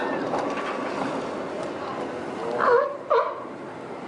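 California sea lions barking twice near the end, two short loud calls about half a second apart. Under them is a steady wash of splashing pool water and the voices of people around the pool.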